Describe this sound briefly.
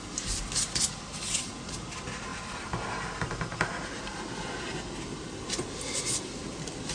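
Fingers rubbing and pressing a freshly glued paper cutout flat onto a journal page: faint papery rubbing.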